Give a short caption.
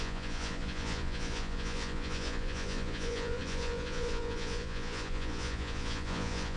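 Shay geared steam locomotive running, heard from inside its cab: a steady, rapid clatter of the running gear and wheels on the rails. A wavering squeal from the wheels comes and goes several times.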